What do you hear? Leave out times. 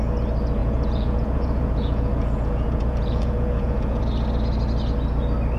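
A narrowboat's inboard diesel engine running steadily while cruising, with small birds chirping now and then over it.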